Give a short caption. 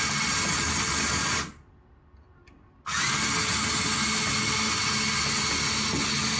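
Electric drive motors and tracks of a 3D-printed four-track RC crawler running steadily at fast driving speed.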